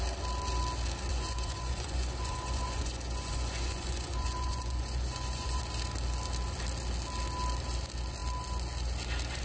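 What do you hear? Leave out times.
Stick-welding arc from a 1/8-inch Lincoln Excalibur 7018 electrode at 126 amps, a steady crackling sizzle as the bead is run on the angle clip.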